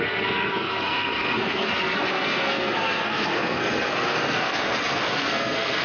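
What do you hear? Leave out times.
Rolls-Royce Trent 1000 turbofans of a Scoot Boeing 787 Dreamliner at takeoff power, climbing out low overhead: a steady loud jet roar with whining tones that slowly fall in pitch as the aircraft passes.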